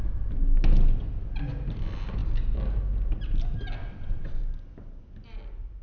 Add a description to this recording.
At the train station. A nice queeky wooden swing door to the entrance of the station building. Clervaux, Bahnhof, Tür, Am Bahnhof. Eine schön quietschende Schwingtür aus Holz am Eingang des Bahnhofgebäudes. Clervaux, gare ferroviaire, porte, À la gare ferroviaire. Le grincement agréable de la porte en bois à l’entrée du bâtiment de la gare. Project - Klangraum Our - topographic field recordings, sound objects and social ambiences